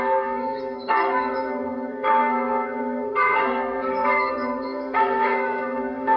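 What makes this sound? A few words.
church bell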